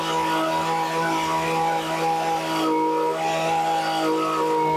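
Makita MEM264 brush cutter's small two-stroke engine running at a steady speed, then cutting out abruptly near the end.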